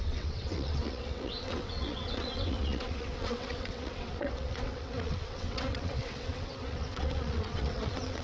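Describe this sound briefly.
Honeybees buzzing steadily around an opened hive, with occasional short light clicks and knocks.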